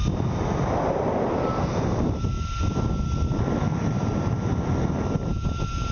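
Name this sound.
zip-line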